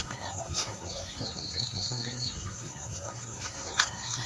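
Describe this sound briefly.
Small birds chirping, with several quick runs of high repeated notes, against a faint low rumble and scattered small clicks.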